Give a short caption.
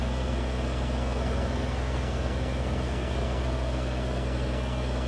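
Kubota BX23S compact tractor's three-cylinder diesel engine running steadily while its backhoe digs, with a few brief dips in its note.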